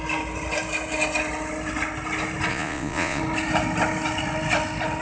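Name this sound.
forage harvester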